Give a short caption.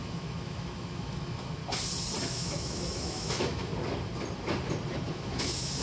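Hankyu train's pneumatic sliding doors shutting, reopening and shutting again, with bursts of air hissing and thuds as the door leaves meet, over the steady hum of the standing train.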